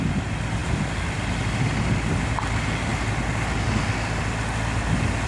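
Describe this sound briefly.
New Holland tractor's diesel engine running steadily under load while pulling a reversible plough.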